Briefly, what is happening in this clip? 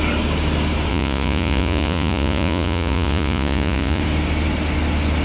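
Cessna 152's four-cylinder Lycoming engine and propeller droning steadily in flight, heard from inside the cabin.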